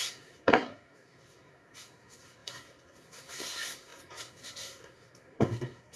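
Two heavy knocks on a wooden seat board, about a second in and again near the end, as hex dumbbells and tools are set down on it. Small clicks and handling noises fall between them.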